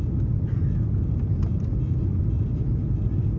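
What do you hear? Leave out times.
Steady low rumble of Airbus A330-300 cabin noise, engines and airflow, heard from inside the passenger cabin, with a few faint ticks.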